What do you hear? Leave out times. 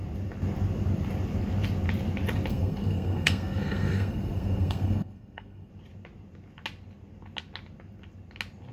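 Foil sachet crinkling as it is torn open and shaken out over a bowl of noodles.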